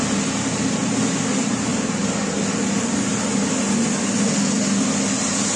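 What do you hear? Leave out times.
Rug-cleaning machine running steadily, a motor hum under a high hiss.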